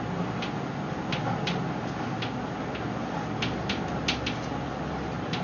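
Chalk writing on a chalkboard: a string of short, sharp, irregularly spaced chalk taps and clicks over a steady low room hum.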